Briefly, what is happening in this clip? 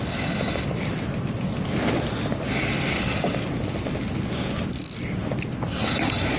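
Spinning reel being cranked to bring in a hooked fluke (summer flounder), giving runs of quick mechanical clicks.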